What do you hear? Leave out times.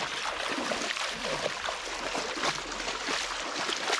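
People wading through shallow river water, with steady sloshing and splashing of legs and feet moving through the water.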